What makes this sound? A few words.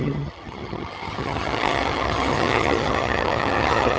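freight train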